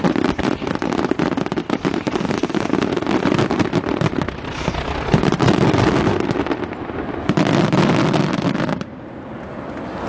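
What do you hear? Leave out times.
Fireworks barrage: many shells and mines going off at once.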